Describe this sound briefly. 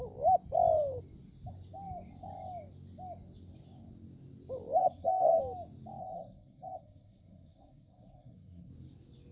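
Spotted doves (tekukur) cooing: repeated short phrases of several coo notes, some loud and close, others softer in between.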